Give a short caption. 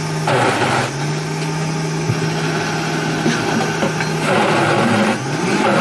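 High-powered countertop blender running on a thick tofu mixture while the tamper is pushed down through the lid. The motor hums at a steady pitch.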